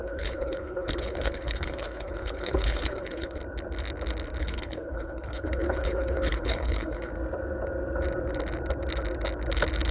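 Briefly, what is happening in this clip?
Bicycle rolling along a tarmac road, heard from a camera mounted on the bike: a constant low rumble of wind on the microphone, a steady hum, and dense rattling and clicking as the bike jolts over the road surface.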